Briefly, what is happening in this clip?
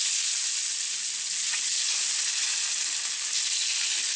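Cut pieces of food tipped into hot oil in a nonstick frying pan, sizzling loudly at once.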